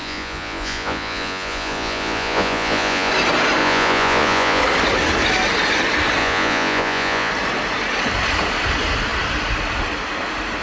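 Diesel shunting locomotive running past at close range: engine noise and wheels on the rails build to their loudest about four and a half seconds in, then ease as it moves away.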